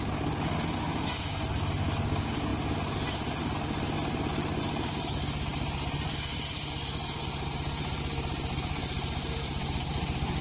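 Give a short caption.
Homemade engine-driven circular sawmill running steadily, its large blade ripping lengthwise through a log.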